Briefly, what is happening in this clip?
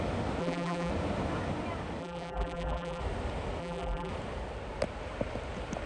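Steady rush of fast-flowing stream water pouring over and around rocks.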